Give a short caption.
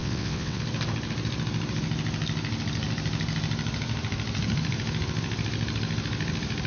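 An engine running steadily, a low drone that holds the same pitch and level throughout.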